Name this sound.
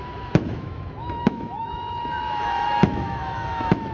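fireworks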